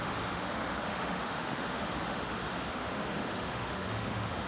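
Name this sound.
road traffic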